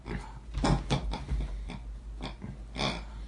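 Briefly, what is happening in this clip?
Rubber squeeze pig toy grunting each time it is squeezed.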